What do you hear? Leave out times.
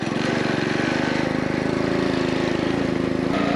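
HiSun 196cc single-cylinder four-stroke engine of a Coleman BT200X mini bike, fitted with a Mikuni VM22 clone carburetor, running under load on a test ride. The engine note climbs and falls as the throttle is worked. On this carburetor setting the bike bogs down above about a third to half throttle.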